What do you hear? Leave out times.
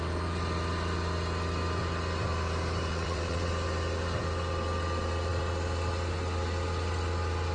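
New Holland T7030 tractor's six-cylinder diesel engine running steadily at low revs while the tractor, hitched to a Beco Carrier hooklift trailer, moves off slowly.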